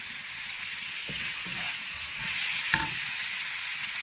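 Cucumber and pork sizzling in a wok as a wooden spatula stirs them: a steady frying hiss with a few scrapes of the spatula against the pan, and a sharper knock about three seconds in.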